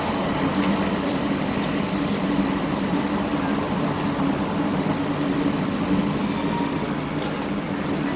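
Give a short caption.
Automated airport people-mover train running into the station.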